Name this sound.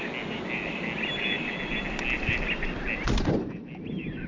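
shotgun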